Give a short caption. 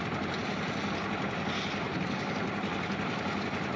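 Lift concrete mixer machine (dhalai machine) running steadily, its engine and turning drum making a continuous rattling drone, with a few brief clatters standing out.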